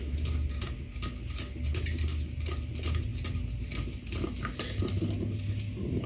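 Small screwdriver turning the screw of a Phoenix-type terminal block on a Renogy Wanderer charge controller, clamping a bare battery wire: faint, irregular clicks and scrapes of the driver tip in the screw head.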